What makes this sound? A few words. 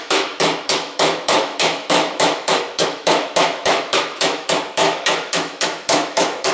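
hammer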